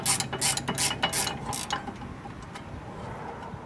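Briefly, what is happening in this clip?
Ratcheting combination wrench clicking rapidly as its pawl slips on the back-strokes while loosening a 17 mm caliper bracket bolt.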